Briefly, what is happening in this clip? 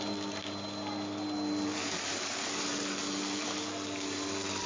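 Bissell bagless vacuum cleaner running with a steady motor hum as it is pushed over a rug.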